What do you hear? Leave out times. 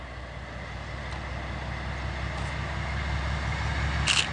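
Class 311D (Siemens ER20) diesel locomotive hauling a train of wagons as it approaches, its engine rumble growing steadily louder.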